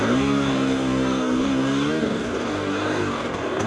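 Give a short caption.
Trail motorcycle engine revving up and down under load while climbing a rough dirt track, its pitch rising and falling with the throttle.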